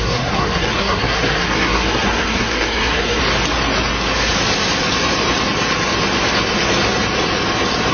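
Toilet roll and kitchen towel converting line running: a loud, steady mechanical din from its rollers, pulleys and drive. A deep low hum under it drops away about four and a half seconds in.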